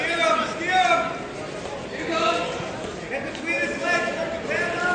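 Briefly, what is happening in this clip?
Indistinct shouted voices of spectators and coaches calling out, over the murmur of a crowd in a gym.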